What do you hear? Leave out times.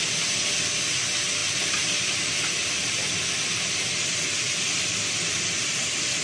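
Fish frying in hot oil, a steady hiss, half cooked.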